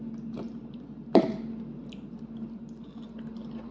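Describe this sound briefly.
Close-up chewing and mouth sounds of a person eating with a fork, with scattered small clicks.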